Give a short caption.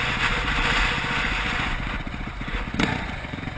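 Dirt bike engine running while riding a rough dirt trail, heard from a helmet-mounted camera, mixed with wind noise and the clatter of the bike over bumps.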